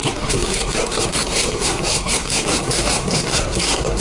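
Utility knife blade cutting along the edge of a cardboard shipping box, slicing through the packing tape and cardboard in a quick run of short scraping strokes, several a second.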